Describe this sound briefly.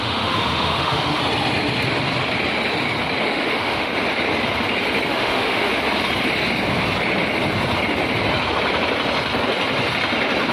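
KAI Argo Lawu express passenger train passing at speed close by.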